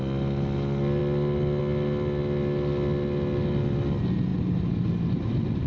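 Honda Vario 110 carburettor scooter's single-cylinder four-stroke engine, breathing through an AHM standard racing exhaust, pulling under throttle on the move. Its note climbs quickly at the start and then holds steady; about four seconds in the throttle eases off and the engine note drops back to a lower rumble.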